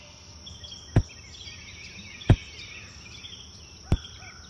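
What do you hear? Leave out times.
Soccer ball being juggled.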